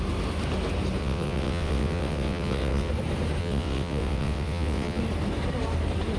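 Steady low rumble of city street ambience, with traffic and indistinct passers-by's voices blended together.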